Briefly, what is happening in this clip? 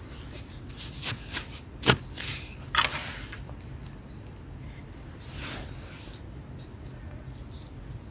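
Steady, faint, high insect trill, typical of a cricket, with a few soft scrapes and one sharp click from bare hands digging in soil.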